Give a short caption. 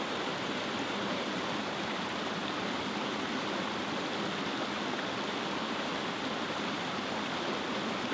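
Small waterfall spilling over rocks into a shallow stream pool: a steady, even rush and splash of falling water.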